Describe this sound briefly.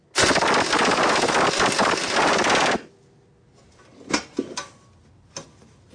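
Impact wrench hammering in five bursts.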